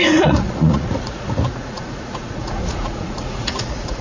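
Car turn-signal indicator clicking steadily in the cabin, with a short burst of a person's voice right at the start.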